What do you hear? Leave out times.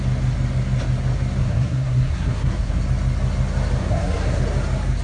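Ford 5.0 L (302) V8 in a 1996 F-150 idling steadily while warming up just after an oil change.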